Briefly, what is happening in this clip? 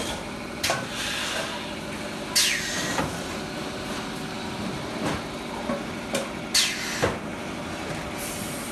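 Thermoforming vacuum packing machine running.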